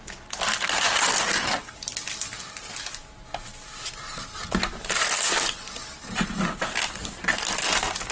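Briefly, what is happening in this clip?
Foil-wrapped Topps Chrome card packs crinkling and the cardboard box rustling as the box is opened and the packs are pulled out, in several short bursts of rustling.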